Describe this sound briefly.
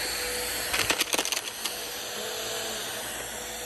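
Bissell PowerForce upright vacuum cleaner running steadily while its brush roll is pushed over grass and bare dirt, its motor giving a constant drone with a steady hum.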